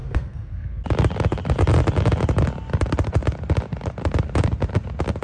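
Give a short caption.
Fireworks display.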